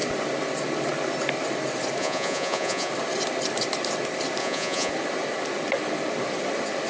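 A vegetable peeler scraping the skin off a long green gourd: a quick run of short, scratchy strokes, followed by a single sharp click near the end.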